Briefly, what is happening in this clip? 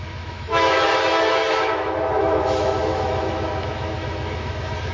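CSX GE diesel freight locomotive climbing the grade and passing close by, blowing its air horn in several blasts, one of them short, over a steady low engine rumble.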